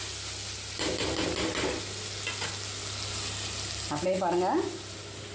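Chopped onion and tomato frying in oil in a clay pot, sizzling steadily, with a spoon stirring them and scraping against the pot in a quick run about a second in.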